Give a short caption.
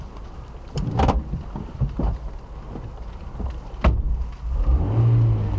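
Low rumble of a motor vehicle heard from inside a car.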